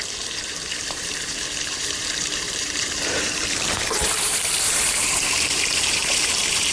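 Surf-casting rod swung hard in a long cast with a heavy sinker: a sudden swish about four seconds in, then a fading hiss of braided line paying off the spinning reel's spool and through the rod guides.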